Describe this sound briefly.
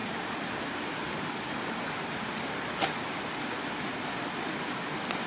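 A knife chopping into bamboo stalks.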